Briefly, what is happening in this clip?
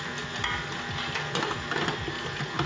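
Electric tilt-head stand mixer running steadily, its dough hook kneading bread dough in a steel bowl.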